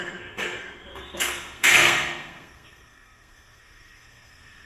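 A frying pan being handled on a gas stove's metal burner grate: a few short scraping knocks, the loudest about two seconds in. After that only a faint steady hiss remains.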